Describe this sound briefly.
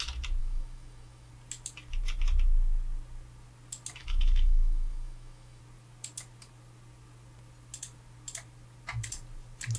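Computer keyboard and mouse clicking in scattered bursts, over a steady low hum. Dull low thumps come in several clusters and are the loudest sounds.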